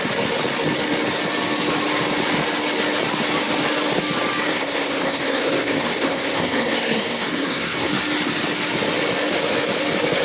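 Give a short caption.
Power saws cutting hardwood.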